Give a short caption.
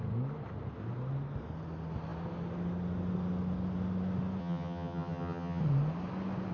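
Jet ski engine running, its pitch dipping and coming back up several times as the throttle changes, over surf and wind noise.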